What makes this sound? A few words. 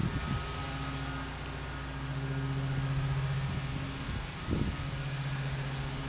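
machine hum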